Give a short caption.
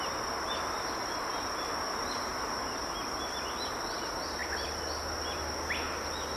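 Outdoor woodland ambience: a steady high-pitched insect drone over a noisy background hiss, with short bird chirps now and then.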